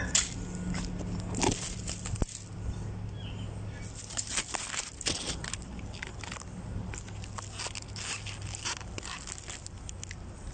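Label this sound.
rooster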